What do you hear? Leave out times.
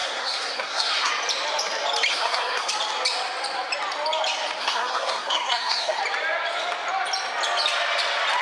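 Basketball game on a hardwood court in a large echoing gym hall: the ball bouncing as it is dribbled, with players' and spectators' voices throughout and brief high squeaks late on.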